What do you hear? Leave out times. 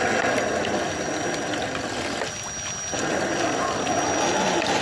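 Electric motor and tyres of a 1/10-scale RC crawler truck working slowly over wet mud and twigs, a rough noise that comes and goes in stretches.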